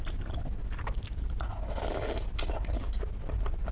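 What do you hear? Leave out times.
Close-miked chewing of bakso meatball and beef tendon from spicy soup: wet mouth clicks and squelches at an uneven pace, over a steady low hum.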